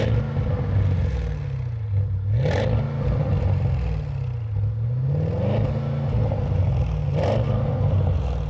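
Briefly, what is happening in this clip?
Audi RS6 C8's twin-turbo V8 breathing through a Capristo stainless cat-back exhaust with valved rear silencers.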